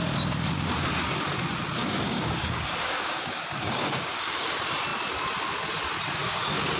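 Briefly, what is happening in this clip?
Road traffic.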